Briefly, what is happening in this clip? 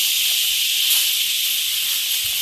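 Steady high-pitched insect chorus, an unbroken shrill hiss, with faint rustling of steps through grass.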